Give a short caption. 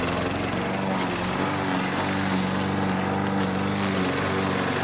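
Craftsman gas push mower's small engine running steadily while cutting long, thick grass, its loudness rising and falling a little as it is pushed about.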